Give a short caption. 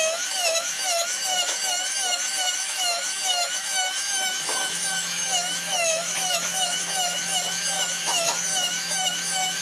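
Handheld electric planer running under load on hardwood, a high motor whine whose pitch dips and recovers again and again as the blades bite.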